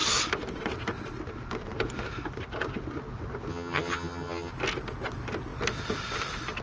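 Steady low rumble of wind on the microphone, with scattered light clicks and taps as hands handle the plastic body of an RC speed-run car.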